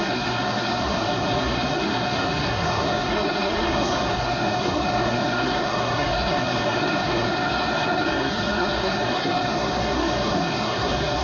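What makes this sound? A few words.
press brake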